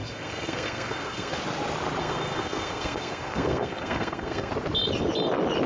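Motorbike riding along a rough mountain road, its engine running low under rumbling road and wind noise, with a swell of wind buffeting the microphone near the end.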